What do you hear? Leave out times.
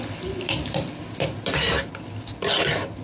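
Spatula scraping and stirring diced potatoes through hot oil and onion masala in a frying pan, in irregular strokes.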